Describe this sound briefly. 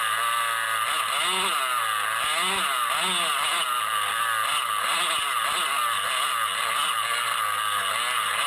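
Off-road dirt bike engine heard from on the bike, revving up and falling back over and over as the rider works the throttle and gears through the woods.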